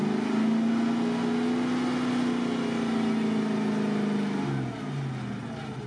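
GAZ-66 truck's engine held at high revs under load as the truck pushes through deep mud, easing off about five seconds in.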